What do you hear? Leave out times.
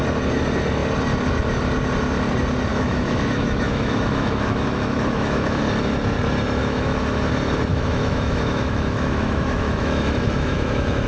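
ATV engine running steadily under way at a constant cruising speed, heard from on the machine itself.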